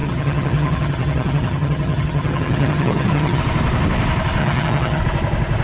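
Motorized outrigger boat (bangka) engine running steadily under way, with a fast, even low pulse.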